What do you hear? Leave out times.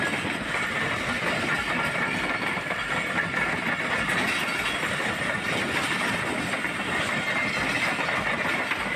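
Pakistan Railways express passenger coaches rolling past at speed: a loud, steady rumble and rattle of wheels running over the rails, with clickety-clack from the rail joints.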